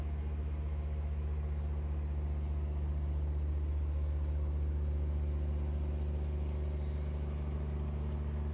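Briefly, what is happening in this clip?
A steady, low mechanical hum, like a motor or engine running, unchanging throughout.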